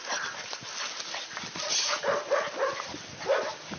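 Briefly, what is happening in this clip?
Several golden doodle puppies yipping and whining in many short, high calls, with brief lulls.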